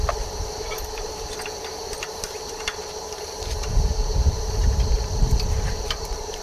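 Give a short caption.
A steady hum throughout, with low gusts of wind on the microphone swelling now and then and faint distant voices.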